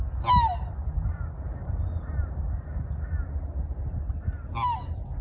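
Black swan giving two loud, short calls about four seconds apart, each dropping in pitch at the end. Fainter, more distant bird calls come about once half a second in between, over a low rumble.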